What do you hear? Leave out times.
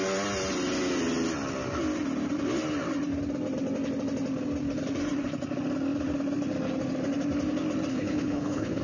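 Small trail motorcycle engine running close to the microphone as the bike is ridden.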